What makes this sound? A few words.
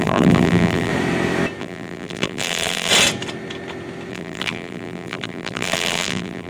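power tool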